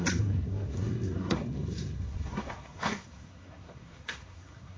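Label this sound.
box handling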